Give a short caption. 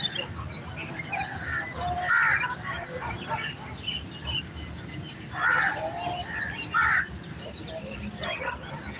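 Birds calling, faint.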